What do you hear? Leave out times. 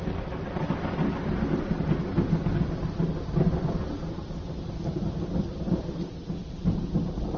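A storm.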